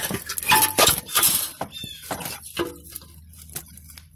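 Irregular clinks and knocks of hand tools and metal engine parts being handled under the hood, with short bird chirps in the background.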